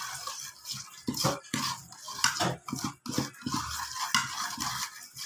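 Metal fork clinking and scraping against a ceramic plate in quick, irregular strokes while mixing noodles.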